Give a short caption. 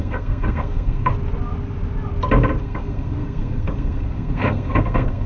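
Metal fork clicking and scraping against a ceramic plate while mashing steamed purple sweet potato, in irregular taps with a few louder clusters. A steady low hum runs underneath.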